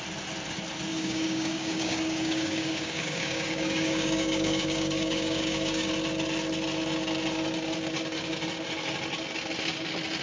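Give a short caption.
Belt-type optical color sorter running on shrimp skin: a steady machine hum with a hiss and rapid clicking throughout.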